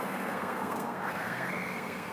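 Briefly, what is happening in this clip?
Traxxas Slash 4x4 RC truck with a Castle Creations Mamba Max Pro 2400kv brushless motor driving laps. Its electric motor and drivetrain whine and the tyres churn over grass, with a few brief rising whines as it accelerates.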